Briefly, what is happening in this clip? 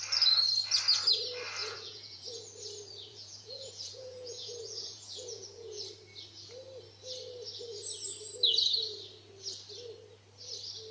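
Dawn chorus of many songbirds chirping and trilling together without a break.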